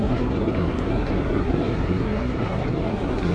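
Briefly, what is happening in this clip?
Go-kart engine heard from the driver's seat, running hard around the track, its pitch rising and falling with the throttle through the corners.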